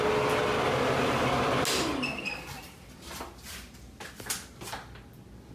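A steady rushing noise that cuts off after a sharp, loud click about one and a half seconds in, followed by a few light knocks and taps.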